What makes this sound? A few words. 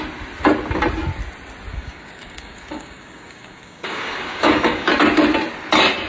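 countertop grill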